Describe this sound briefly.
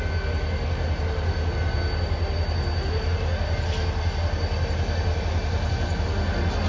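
Diesel locomotive rolling slowly past.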